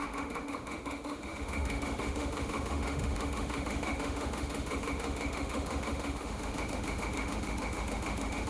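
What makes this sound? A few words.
tractor engine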